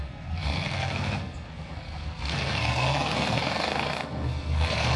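Off-road vehicle's engine running under load on a loose, rocky hill climb, with a steady low drone that surges three times into loud, hissing bursts of throttle as the wheels spin in the dirt.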